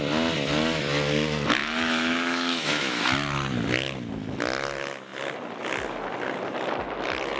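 Dirt bike engine revving hard and easing off over and over, its pitch climbing and falling, with a steadier high-revving stretch around the middle.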